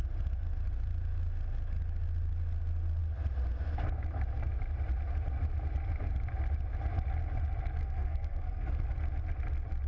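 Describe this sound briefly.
Legal Eagle ultralight's engine and propeller running during landing and rollout, heard from a camera on the wing, with a heavy low rumble.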